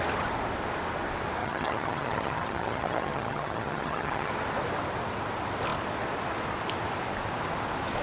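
Steady rushing outdoor noise by a river, a mix of flowing water and wind, with a few faint ticks.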